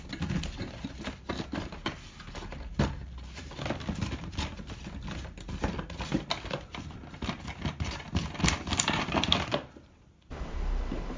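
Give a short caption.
Screws being undone with a screwdriver from a styrofoam packaging base, and the toy car being worked free of the foam and its plastic cover: irregular scraping, clicking and crinkling handling sounds.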